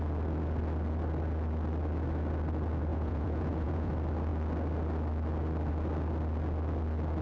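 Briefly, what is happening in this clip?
Steady engine and airflow noise inside a jet airliner's cabin in flight, an unchanging drone with a strong low hum beneath it.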